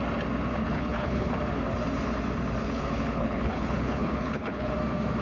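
Diesel engine of a Doosan wheeled excavator running steadily under load while it works the soil with its bucket.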